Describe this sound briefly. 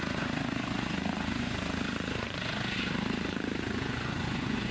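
Eurocopter EC135 twin-turbine helicopter in a low hover, its rotors and turbines running at a steady, loud level with a thin high whine over the rotor noise.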